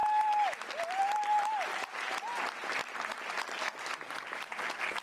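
Audience applauding. Two long, high-pitched calls ring out over the clapping in the first two seconds.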